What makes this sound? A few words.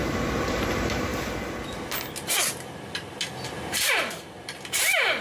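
power driver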